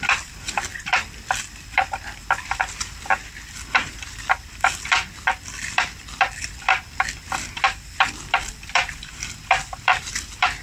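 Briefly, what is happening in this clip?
Buffalo grazing, tearing and chewing plants.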